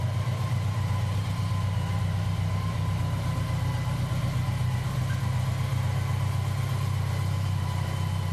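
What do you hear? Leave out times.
BMW K1200LT's inline four-cylinder engine idling steadily, with a constant low hum.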